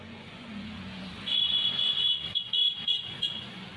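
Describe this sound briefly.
Street traffic noise with a high-pitched horn.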